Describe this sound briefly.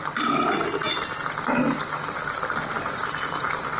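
Hot oil bubbling faintly around a rice-flour puri as it deep-fries in a pan.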